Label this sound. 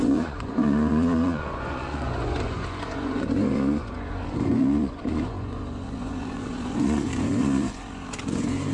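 dirt bike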